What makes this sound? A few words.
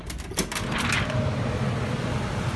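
boat engine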